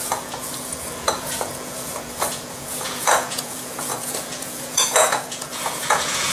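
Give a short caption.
Hands kneading soft, risen yeast dough in a glass bowl.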